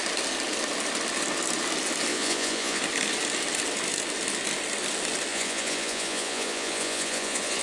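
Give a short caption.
N gauge model trains running on the layout: a steady rattling hiss of small wheels on the track.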